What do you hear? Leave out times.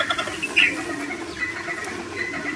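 A flock of see-see partridges calling continually: a busy chatter of short, high calls.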